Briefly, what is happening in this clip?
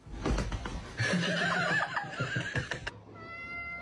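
Domestic cats.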